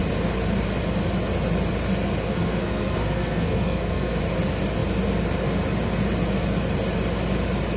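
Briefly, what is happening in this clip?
Steady hiss with a low, continuous hum, unchanging throughout, with no distinct knocks or footfalls standing out.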